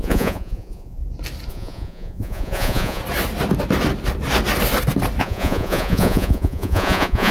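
Hands rummaging in a cardboard box of foam packing inserts: foam rubbing and scraping and a bundle of cables being shifted, making irregular rustles and soft knocks. The handling gets busier after a couple of seconds.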